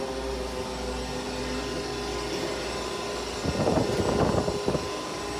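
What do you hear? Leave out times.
Steady drone of a yacht's engine-room machinery running.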